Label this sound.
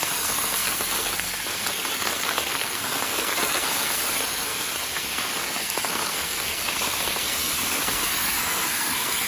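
rain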